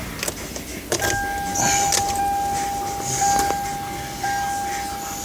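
A 2013 Hyundai Elantra's dashboard warning chime, a single steady tone that re-strikes about once a second and fades between strikes, starting a little over half a second in after a few sharp clicks.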